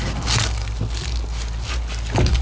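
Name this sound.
rotten wood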